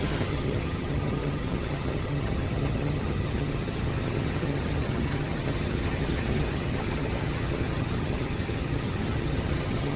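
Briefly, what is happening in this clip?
Steady engine and tyre noise of a Mitsubishi Fuso Fighter truck driving on a wet road, heard inside the cab. A low drone runs underneath throughout.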